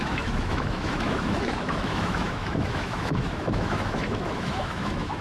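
Water rushing and splashing along an outrigger racing canoe's hull as the crew paddles hard, with wind buffeting the microphone. A few sharper splashes from paddle blades stand out, the loudest about two-thirds of the way in.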